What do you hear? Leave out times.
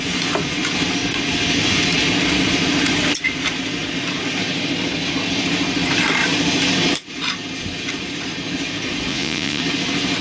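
Steel pincers twisting and snipping binding wire on wooden formwork, with a few light metallic clicks, over a steady motor-like hum that cuts off abruptly several times.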